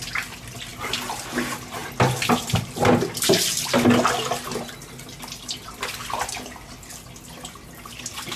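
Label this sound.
pouring water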